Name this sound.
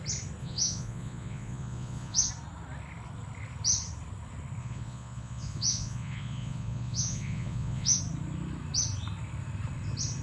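bird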